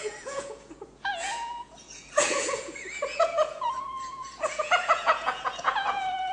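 Small dog making repeated high-pitched whines and squeals that bend up and down while tugging a toy against another dog. Short rough noisy bursts come between them, and one long drawn-out whine falls away in the last few seconds.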